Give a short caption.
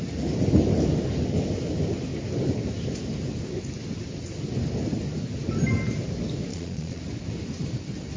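Thunder rumbling in long rolls that swell and fade several times, with rain falling throughout.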